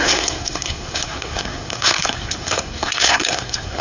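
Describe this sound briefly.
Shallow seawater in a tide puddle splashing and sloshing in a series of short bursts as long metal tongs grip a struggling crab.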